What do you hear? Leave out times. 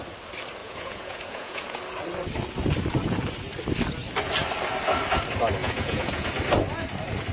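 Vehicle engine noise with men's voices in the background, and two sharp knocks.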